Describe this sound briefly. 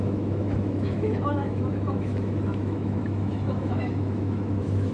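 Steady low hum of shop refrigeration units, with a few light rustles and clicks of plastic-wrapped food being handled.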